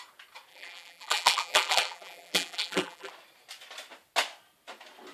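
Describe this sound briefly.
Toy Nerf blasters being cocked and fired.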